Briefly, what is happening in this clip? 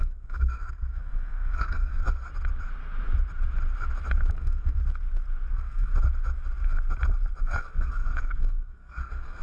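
Wind buffeting a helmet-mounted camera on a mountain bike riding fast down a rocky dirt trail, with many short knocks and rattles from the bike over the bumps.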